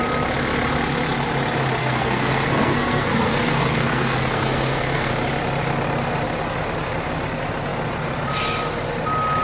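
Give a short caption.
Seagrave tiller ladder truck reversing, its backup alarm beeping steadily over the running engine.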